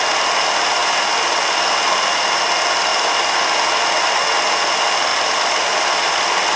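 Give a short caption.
Film projector running: a steady, unchanging mechanical whir with a constant high tone.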